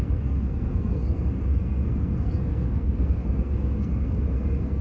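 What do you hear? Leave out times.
Steady airliner cabin noise heard from an economy seat of an Airbus A319 during its descent: a constant low rumble and rush of engines and airflow.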